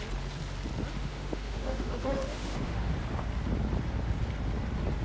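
Wind buffeting the microphone: a steady low rumble of noise, with faint voices about one and a half seconds in.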